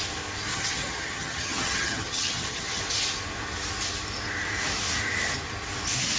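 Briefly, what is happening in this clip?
Puffed-rice processing machinery running.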